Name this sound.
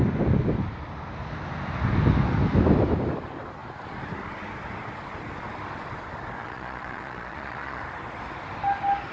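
car engine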